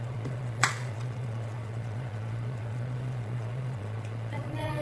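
Pot of pasta water at a rolling boil on a gas stove, bubbling steadily over a constant low hum, while a pan of cream sauce is stirred with a wooden spoon. A single sharp click comes about half a second in.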